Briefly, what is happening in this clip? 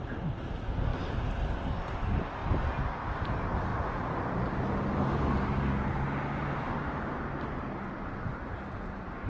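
Road traffic heard from a moving bicycle on a city street: a steady rush of road and wind noise on a head-mounted camera's microphone.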